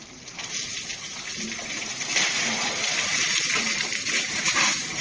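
Water spraying over an elephant's body and pattering down around it as the elephant bathes itself with its trunk. It is a steady hiss that grows louder about halfway through.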